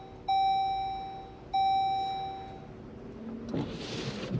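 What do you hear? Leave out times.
Jeep Compass cabin warning chime.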